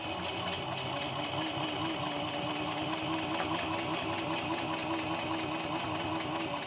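Industrial leather sewing machine stitching through two layers of leather with a diamond-point needle. The motor hums steadily under a fast, even clatter of stitches, roughly six a second, and it stops abruptly near the end.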